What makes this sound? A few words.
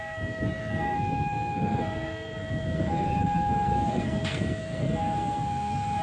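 railway alarm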